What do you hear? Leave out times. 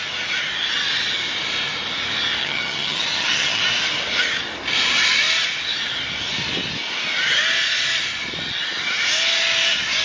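Team Powers 10.5T brushless motor of a 1/10 RWD RC drift car whining, its pitch rising and falling over and over as the throttle is blipped through drifts, with the tyres scrubbing on asphalt.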